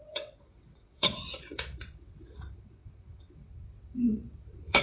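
Metal fork clicking against a ceramic bowl while food is scooped and eaten, with close-up mouth and chewing sounds between. A louder burst comes about a second in and a sharp click near the end.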